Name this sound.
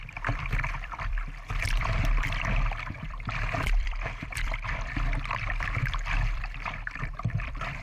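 rushing water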